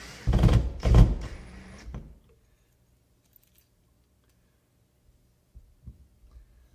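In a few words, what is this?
electric screwdriver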